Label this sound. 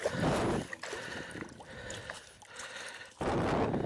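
water splash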